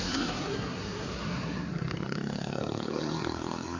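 A motor vehicle's engine passing close by on the road, growing loudest about two seconds in as it goes past.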